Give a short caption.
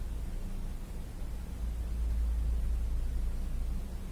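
A steady low background hum.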